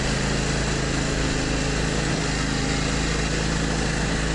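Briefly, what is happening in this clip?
Engine of a Toro GrandStand MultiForce stand-on mower, fitted with a snow plow, running steadily at a constant speed. It is heard close up from the operator's platform.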